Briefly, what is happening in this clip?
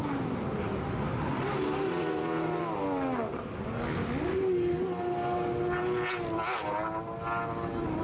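Stand-up jet skis' two-stroke engines revving hard on the water, the engine pitch dropping and climbing again several times as the riders throttle off and on through turns.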